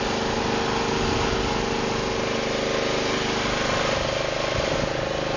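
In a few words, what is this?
lawn tractor engine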